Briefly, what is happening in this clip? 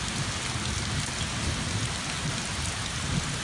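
Heavy summer rain falling steadily on oak leaves and a lawn, an even hiss.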